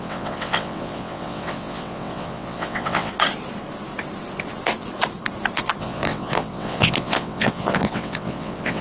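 Fingers tapping on a smartphone's touchscreen and case close to its microphone: light, irregular clicks, a few at first, then a quick, uneven run over the second half.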